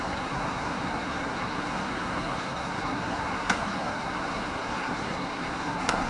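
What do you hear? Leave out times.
Inside a 2018 Nova Bus LFS diesel transit bus under way: a steady diesel engine and road rumble, with a few short sharp clicks or rattles.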